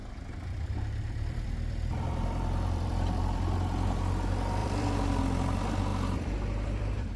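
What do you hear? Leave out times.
Heavy diesel machinery engines running hard at work, a backhoe loader and tractor, with the engine note rising and easing off several times.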